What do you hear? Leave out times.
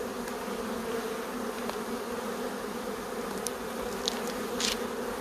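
A dense mass of honeybees from a very populous colony buzzing steadily over the open hive, a constant low hum.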